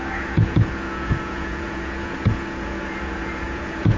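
Five short, sharp knocks at uneven intervals, the first two close together about half a second in and the last near the end, over a steady low hum.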